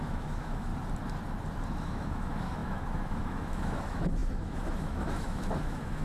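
Steady engine and road rumble heard from inside a moving route minibus (marshrutka), with a short knock a little over three and a half seconds in.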